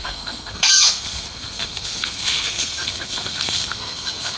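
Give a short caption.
A dog's squeaky toy squeaking again and again as two dogs chew and grab at it, single short squeaks spread out.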